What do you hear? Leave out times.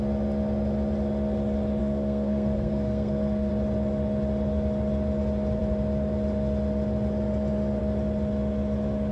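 Diesel engine of a Pesa Link (class 632) diesel multiple unit running at a steady high speed, heard from inside the railcar, over a low running rumble.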